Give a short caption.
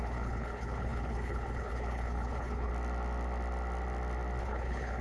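Motorcycle engine running at road speed, heard from a camera on the moving bike.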